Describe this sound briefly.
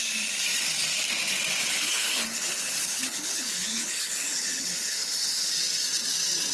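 Battery-powered Tomy toy train engine whirring as its small motor and gears drive it along plastic track.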